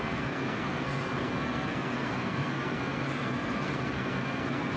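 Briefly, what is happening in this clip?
Continuous inkjet coding printer running: a steady mechanical hum with a low drone, and a few faint light ticks.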